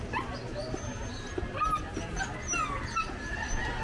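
A dog whimpering with a series of short high whines and yips, the loudest a little before halfway.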